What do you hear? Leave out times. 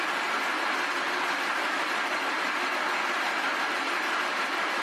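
Several rope braiding machines running at once: a loud, steady mechanical din with a few faint steady tones in it.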